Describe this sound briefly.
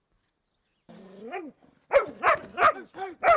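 Australian Shepherd barking in play.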